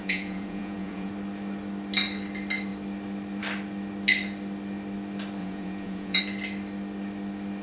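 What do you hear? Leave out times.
Glass jars clinking as a small utensil taps against their rims to knock tomato seeds into the solutions.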